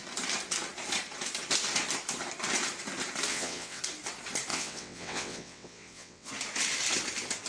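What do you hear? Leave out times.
Wrapping paper and tissue paper rustling and crinkling in uneven spells as hands fold it over.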